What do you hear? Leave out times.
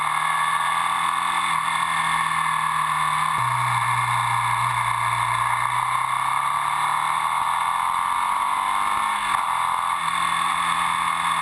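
Ducati Sport 1000 Sportclassic's air-cooled L-twin engine running at road speed, its pitch dipping and picking up again a few times as gears are changed, over steady wind and road noise.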